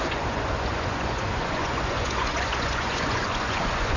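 Fast, shallow stream water rushing steadily over a riffle.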